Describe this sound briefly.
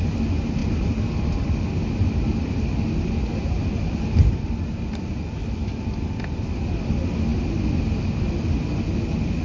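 Steady low rumble of an Airbus A380's engines and airflow heard inside the cabin during the descent to land.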